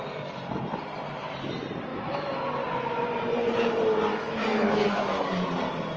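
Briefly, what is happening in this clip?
V8 engine of a Gen 3 Supercars prototype race car accelerating up the track out of pit lane. Its pitch climbs and drops through gear changes as it passes.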